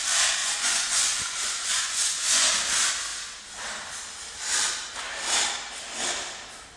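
Footsteps scuffing on a hard tiled floor at walking pace, a soft hissing scrape about every half to three-quarters of a second, growing fainter near the end.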